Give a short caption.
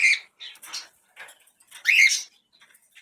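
Cockatiel calls.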